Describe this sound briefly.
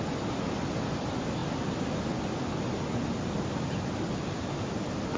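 Steady low hiss of outdoor background noise, with no distinct sounds standing out.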